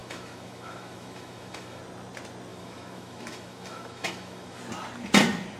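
A steady low room hum with faint scattered clicks, a small knock about four seconds in, then one loud, sharp knock with a brief ring about five and a half seconds in.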